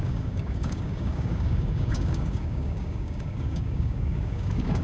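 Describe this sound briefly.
Semi truck's diesel engine and drivetrain running as the truck drives slowly, a steady low drone.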